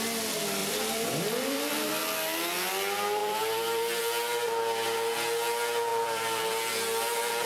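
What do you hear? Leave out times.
Motorcycle engine held at high revs for long stretches, its pitch steady.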